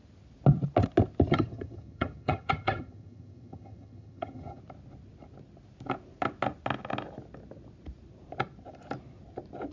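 Hard plastic toy pet figurines tapped and knocked against a smooth tabletop as they are moved by hand: a quick run of about ten sharp taps about half a second in, another cluster of taps around seven seconds, then a few scattered light taps.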